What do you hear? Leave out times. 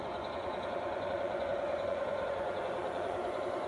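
O scale model diesel locomotives pulling a taconite ore train, their onboard sound units playing a steady diesel engine sound over the rumble of wheels rolling on the track.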